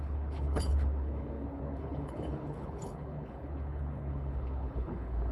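Chevrolet engine idling steadily, heard from inside the car's cabin, with a sharp metallic clink about a second in and a few lighter clicks after it.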